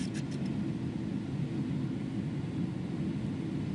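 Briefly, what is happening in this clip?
Steady low rumble of a Boeing 777-300ER in flight, heard inside the cabin: engine and airflow noise, with a few faint clicks.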